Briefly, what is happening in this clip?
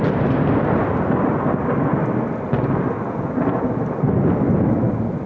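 Rolling thunder.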